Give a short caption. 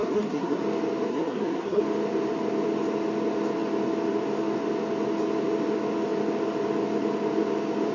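Steady background hum holding several fixed tones, with a few faint high ticks.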